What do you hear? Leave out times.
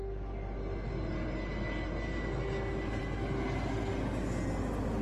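Airbus A321ceo jet airliner passing low overhead on landing approach with its gear down.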